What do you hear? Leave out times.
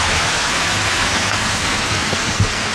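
Steady rushing of water, an even hiss that slowly fades. A few faint taps come from footsteps on the stone path.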